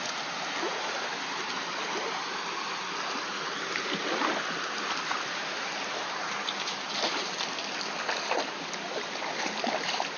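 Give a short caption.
Shallow rocky stream and a small cascade running, a steady rush of water.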